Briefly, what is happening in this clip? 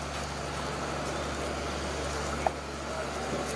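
Indistinct voices of people walking together in a group, with no clear words, over a steady low hum.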